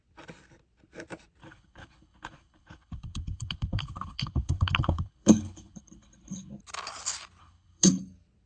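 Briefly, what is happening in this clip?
Food-preparation sounds: a spoon scraping the skin off fresh ginger on a wooden chopping board in a run of short strokes, among other scraping noises and short taps and knocks of utensils.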